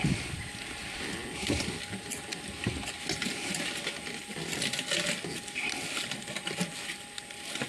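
African bush elephant browsing on bush branches: irregular snapping and crackling of twigs with rustling leaves as it pulls them in with its trunk and feeds.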